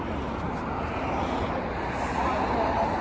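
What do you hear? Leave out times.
Steady road traffic noise with a heavy low rumble, under faint voices.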